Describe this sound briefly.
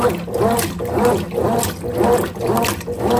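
Consul Maxi Economia 13 kg (CWE13) top-loading washing machine agitating in water.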